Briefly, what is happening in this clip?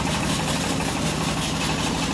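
Home-built band sawmill running steadily, its band blade sawing through a teak log.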